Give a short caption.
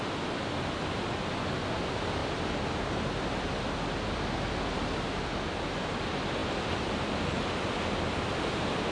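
Pacific Ocean surf breaking and washing, a steady, even rush of water noise.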